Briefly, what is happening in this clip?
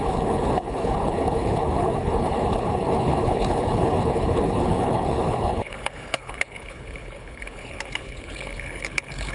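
Wind and road noise on a bicycle-mounted camera's microphone while riding.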